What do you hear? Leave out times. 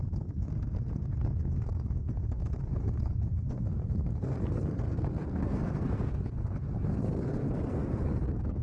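Freefall wind blasting over a skydiver's camera microphone.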